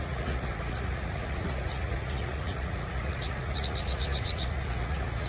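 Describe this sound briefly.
Vinous-throated parrotbills calling from dense shrubbery: a few short high chirps.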